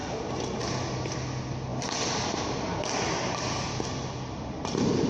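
Badminton being played on an indoor court: sharp clicks of rackets striking the shuttlecock and thuds of players' footwork, with a louder burst a little after four and a half seconds in.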